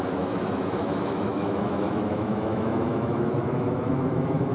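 Airbus A340-300 with four CFM56 turbofan engines climbing out after takeoff and passing directly overhead: steady, loud jet engine noise, its high hiss slowly dulling as the airliner moves away, leaving a heavy low rumble.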